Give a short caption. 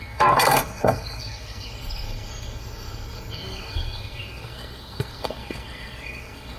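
Birds chirping in the background of a garden.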